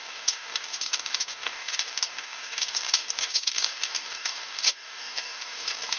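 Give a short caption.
Sped-up sound of a laptop being taken apart: fast clicks and rattles of plastic and metal parts and screws.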